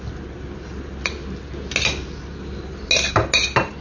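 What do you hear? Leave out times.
Stainless steel slotted spoon knocking and scraping against a metal pressure cooker as cooked rice is scooped out into a bowl.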